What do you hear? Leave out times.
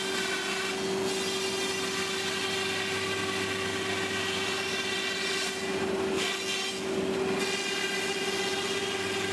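Techno CNC router spindle running a long bit through a block of expanded polystyrene foam: a steady machine whine over a continuous hiss of cutting.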